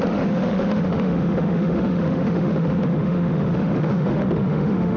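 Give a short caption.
Falcon 9 rocket's nine Merlin first-stage engines firing in ascent just after liftoff: a loud, steady rushing noise with a low hum running through it.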